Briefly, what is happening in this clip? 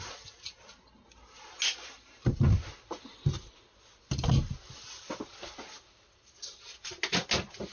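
Victorinox Ranger 78 M Grip multitool pocket knife handled: a string of sharp clicks and rubbing sounds.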